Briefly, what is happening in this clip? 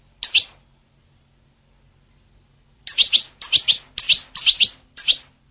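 European goldfinch singing.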